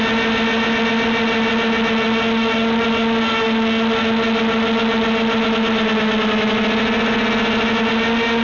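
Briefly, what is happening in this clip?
Multicopter's electric motors and propellers whining steadily and loudly, picked up by the onboard camera.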